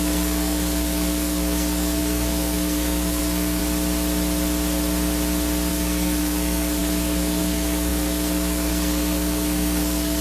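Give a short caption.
Steady electrical mains hum with a layer of hiss from the recording setup: several fixed tones and no other sounds standing out.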